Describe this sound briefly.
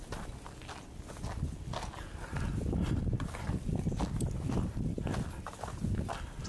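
Footsteps of a hiker walking on a dirt trail, with scattered sharp scuffs and knocks from handling the camera.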